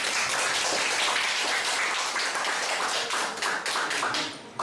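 A small audience applauding, many hands clapping together, thinning out and dying away about four and a half seconds in.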